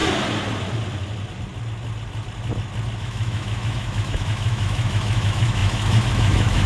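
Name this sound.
car engine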